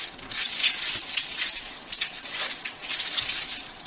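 Wrappers of 2016 Topps Chrome baseball card packs crinkling as the packs are handled, in a run of short, irregular, high-pitched rustles.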